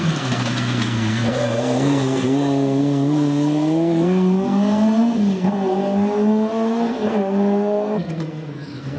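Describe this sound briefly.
BMW M3 E30 race car engine revving hard, its pitch climbing through the gears and dropping off under braking, pass after pass through hairpins. The sound breaks abruptly a few times where one pass cuts to the next.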